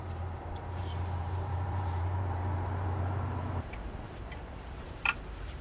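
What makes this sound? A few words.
brake caliper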